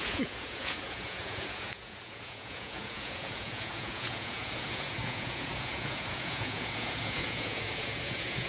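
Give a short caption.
Steady rush of river water.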